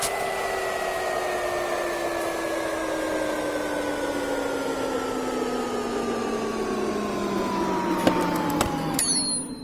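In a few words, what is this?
air fryer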